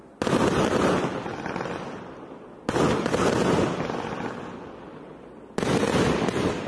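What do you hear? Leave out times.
Firework cake firing its shots one after another.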